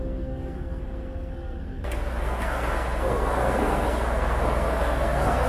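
A low steady hum for about two seconds, then a loud rush of churning, turbulent water in a lock chamber as the sluices change the water level. The rush cuts off sharply at the end.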